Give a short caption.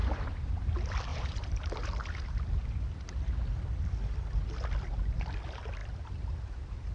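Wind buffeting the microphone in a steady low rumble, over shallow sea water sloshing and splashing around wading legs.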